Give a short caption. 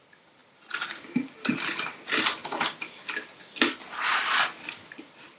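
Crunchy hemp snack being bitten and chewed close to the microphone.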